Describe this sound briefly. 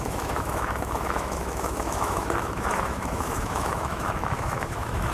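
A plus-size mountain bike (Trek Fuel EX 9.8 27.5 Plus) rolling over a gravel fire road. Its fat tyres crunch steadily over the stones and the bike rattles with many small clicks.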